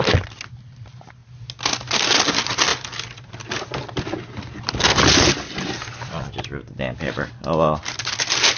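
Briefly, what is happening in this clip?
A cardboard shoebox being pulled out and opened.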